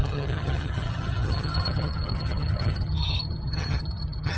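Radio-controlled 6x6 truck (Cross-RC UC6 Ural 4320 kit) crawling through dry grass and twigs. Its electric drive gives a thin, steady high whine from about one and a half seconds in, over rustling of brush against the truck, with a couple of short crackles near the end.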